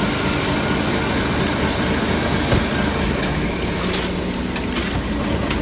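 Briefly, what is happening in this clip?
A fishing boat's engine running steadily.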